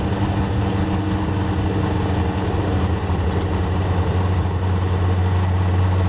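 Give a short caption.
Yamaha FJR1300's inline-four engine running steadily under way, heard on board with wind noise.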